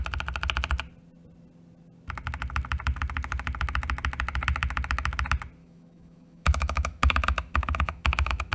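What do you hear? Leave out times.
Fast typing on C3 Kiwi tactile mechanical switches under SA profile keycaps, in a foam-modded Epomaker GK68XS hot-swap board.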